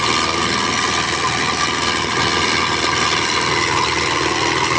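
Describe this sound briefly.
Two diesel farm tractors, a Swaraj 744 and a Sonalika, running at full throttle and straining against each other under heavy pulling load, the engines loud and steady.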